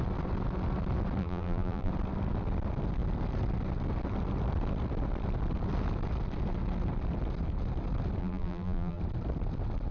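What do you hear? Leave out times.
Triumph TR4A race car's four-cylinder engine under racing load, heard from the open cockpit.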